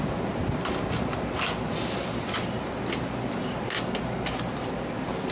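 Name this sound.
keyboard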